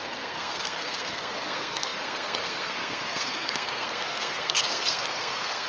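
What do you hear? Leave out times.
H0-gauge model train running along its track.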